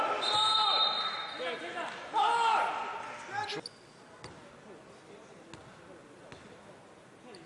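Basketball arena sound: voices calling out in a large hall for the first half, then it drops to a low hum with a few faint knocks of a bouncing basketball.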